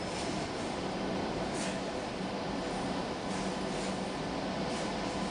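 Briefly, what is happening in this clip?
Deutsche Bahn Intercity passenger coaches rolling past as the train pulls out: a steady rumble of wheels on rail with a low hum and scattered sharp clicks from the wheels, plus a brief faint squeal early on.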